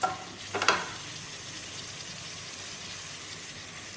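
Chicken pieces, chopped tomatoes and green chillies sizzling steadily in hot ghee and oil in a karahi, the tomatoes just added. Two short sharp knocks sound in the first second, the second one louder.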